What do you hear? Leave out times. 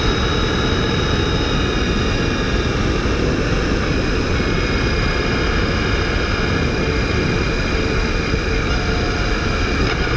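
Honda Gold Wing F6B motorcycle at steady cruising speed: wind rush and road noise on a low-mounted camera beside the front wheel, with the flat-six engine running underneath and a few thin steady high whines.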